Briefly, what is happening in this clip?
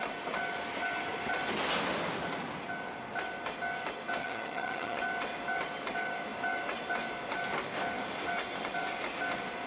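Freight train of loaded tank wagons rolling past close by.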